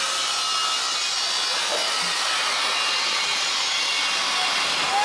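Steady hiss of outdoor background noise, with faint distant voices and a short rising-and-falling call near the end.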